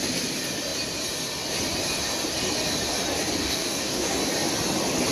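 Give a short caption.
Tank cars of a freight oil train rolling past close by: a steady rumble with the clickety-clack of wheels over rail joints and scattered sharp clicks from the running gear.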